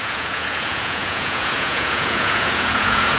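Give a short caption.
Diesel locomotive moving a slow engineering train of loaded ballast hopper wagons past.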